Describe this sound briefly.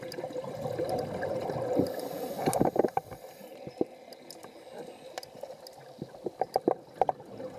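Underwater sound from a camera submerged on an offshore reef.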